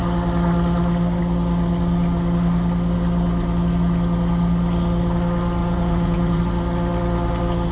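Steady, loud engine drone of a working mussel barge, an unbroken low hum that does not change in pitch or level.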